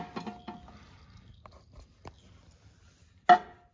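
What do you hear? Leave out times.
Oil filter of a Yamaha R1 being wiggled out past the exhaust header.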